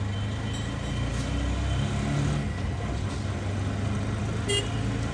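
Auto-rickshaw engine running steadily as it drives along, heard from inside the open cab, with a short horn toot near the end.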